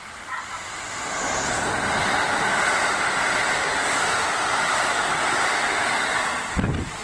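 A JR Central KiHa 85 series diesel multiple unit, powered by Cummins diesel engines, passing through the station at high speed without stopping. Its engines and wheels on the rails build to a loud rush, hold it for about four seconds, then fade as the train clears, with a short low thump near the end.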